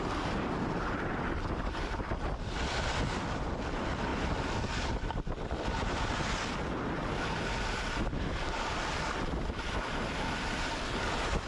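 Wind rushing over the microphone as the camera moves at speed down a groomed ski run, with the steady hiss of skis sliding over the corduroy snow.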